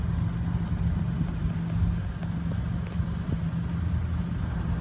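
Mitsubishi Minicab kei truck's small 660 cc three-cylinder engine idling steadily.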